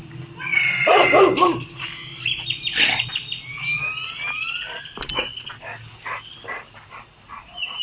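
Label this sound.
dog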